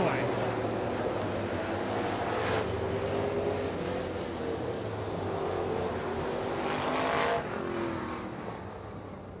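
Dirt-track Econo Bomber race cars' engines running on the track, with cars passing the flag stand about three seconds in and again around seven seconds in; the sound fades out near the end.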